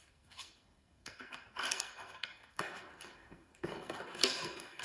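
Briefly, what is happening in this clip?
Hands handling a foam model jet's fuselage and its servo wires and plastic plug connectors.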